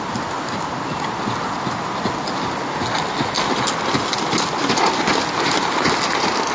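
Hoofbeats of a ridden horse on a sand arena footing, getting louder about three seconds in as it comes close, with scattered sharp clicks.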